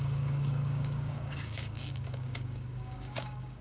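Clear plastic shrink-wrap on a smartphone box crackling and crinkling as it is handled and peeled off, with a few sharp crinkles from about one and a half to three and a half seconds in. Under it runs a steady low hum that stops just before the end.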